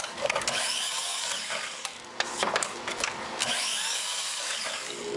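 Miter saw cutting hard maple slats to length twice: each time the blade spins up, cuts through and winds down. Short clicks and knocks of handling come between the cuts.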